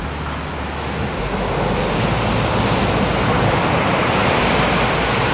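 Ocean surf: a wave's rushing wash swells over a few seconds and then eases off, over low held tones.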